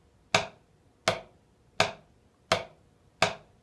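5A wooden drumsticks striking a drum practice pad in alternating single strokes, right then left, in an even, unhurried rhythm: five taps, each short and sharp, at about one and a half a second. It is a beginner's rebound exercise, each stroke played from the same height to give the same sound.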